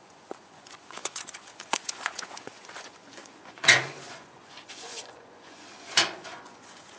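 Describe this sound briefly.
A metal curbside mailbox and paper mail being handled: three sharp knocks.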